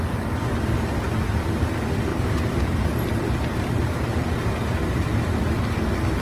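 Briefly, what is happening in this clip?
HO scale model train rolling past along the track: a steady low rumble of wheels on rails and the locomotive motor, with a few faint clicks.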